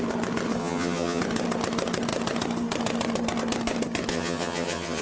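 Honda Civic four-cylinder engine held at steady high revs while the exhaust fires a rapid, irregular string of loud pops and bangs.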